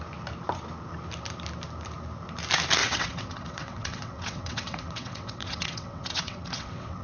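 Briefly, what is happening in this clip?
Foil instant-noodle seasoning sachets crinkling and being torn open by hand, a run of small crackles with three louder rips.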